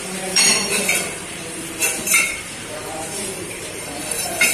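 Metal tools and engine parts clinking and clanking as they are handled during an engine teardown: a sharp clank about half a second in, two lighter clinks about two seconds in, and another clank near the end.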